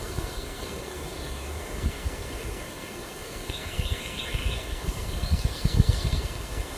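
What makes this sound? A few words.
turkey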